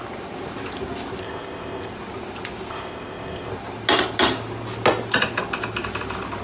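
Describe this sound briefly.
A metal ladle clanking against a stainless steel stockpot as potatoes are lowered into boiling water.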